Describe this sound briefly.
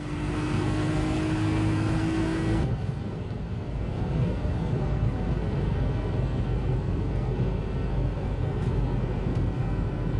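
Turbocharged VR6 engine of a Golf IV R32 pulling hard at high speed, heard from inside the car: the engine note climbs steadily in each gear, broken by three quick upshifts.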